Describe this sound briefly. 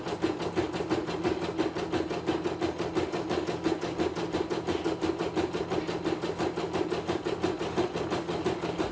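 CNY E900 portable embroidery machine stitching a design at speed: a rapid, even clatter of the needle bar and hoop drive.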